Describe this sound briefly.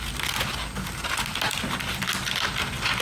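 Clear plastic face-shield sheet and plastic headband crinkling and clicking as they are handled, in irregular crackles and taps.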